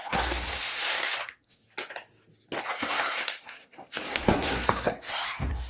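A rolled diamond painting canvas being handled and unrolled flat on a table: stiff sheet rustling and crinkling in two long stretches, with a few soft thuds.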